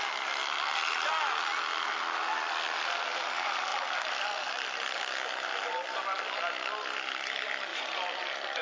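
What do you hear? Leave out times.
Racing buggy engines running and revving around a dirt track, with rising and falling pitch sweeps as the buggies accelerate and pass. A public-address voice is mixed in.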